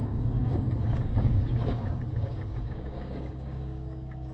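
Car engine and road noise heard from inside a moving car: a heavy low rumble that eases off over the few seconds, with a steady engine hum coming through more clearly in the second half.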